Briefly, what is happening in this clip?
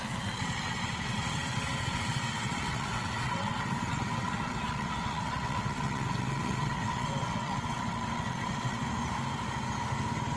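Diesel engine of a crawler rice combine harvester running steadily as the machine moves on its tracks.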